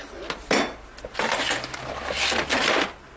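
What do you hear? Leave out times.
Clatter and rustling of a cosmetics bag and its contents being handled.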